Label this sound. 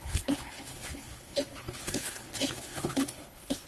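knocking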